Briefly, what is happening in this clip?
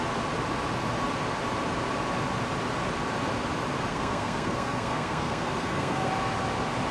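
JR Central 313 series (2600 subseries) electric train running slowly into the station platform: steady running noise.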